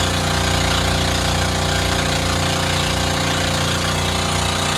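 Engine of a bangka outrigger boat under way, running steadily at an even, unchanging speed.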